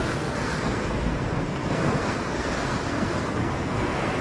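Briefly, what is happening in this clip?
Rough North Sea surf breaking and washing over shoreline rocks, a steady rushing wash, with wind gusting on the microphone in a few low thumps.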